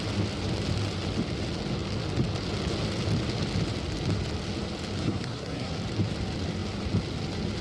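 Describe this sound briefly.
Heavy rain drumming on a moving car's roof and windscreen, heard from inside the cabin over the low rumble of the car on a wet road.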